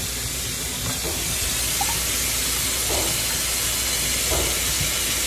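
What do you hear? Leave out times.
Kitchen pull-down faucet running into a stainless steel sink while a hand is rinsed under the stream.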